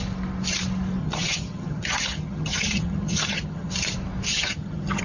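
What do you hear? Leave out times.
Steel blade of a Shed Knives 2022 Spearpoint fixed-blade knife scraped repeatedly through wet sand and grit in shallow water, deliberately dulling the edge.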